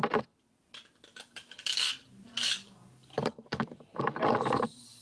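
Metal-wheeled Beyblade tops and plastic launchers being handled, clinking and rattling against each other in a series of short, irregular clatters.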